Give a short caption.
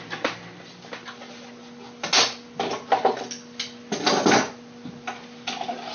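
Steel C-clamps being unscrewed and taken off a glued board, clanking and clinking as they are set down one after another on a wooden workbench.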